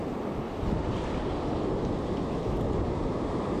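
Wind buffeting the microphone over surf washing onto the beach: a loud, steady rush.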